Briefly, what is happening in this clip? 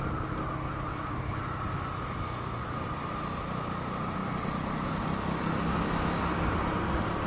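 Motorcycle engine running steadily on the move, with rushing air noise.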